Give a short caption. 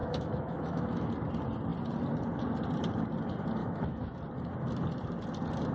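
Road noise heard from inside a moving car.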